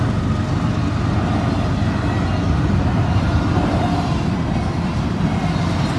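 Fast CSX intermodal freight train passing close by: a steady, loud rumble and rush of its wheels on the rails as the cars go past.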